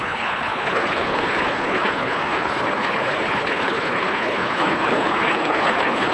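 Steady hiss of background noise from a camera trap's recording, with a faint steady high whine; the hiss steps up slightly about half a second in.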